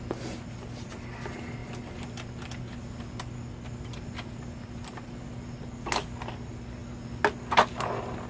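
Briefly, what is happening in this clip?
Scattered plastic clicks, knocks and rattles as a RYOBI cordless string trimmer is handled and adjusted after assembly.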